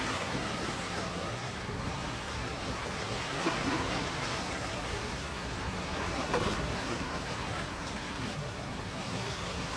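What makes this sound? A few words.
waves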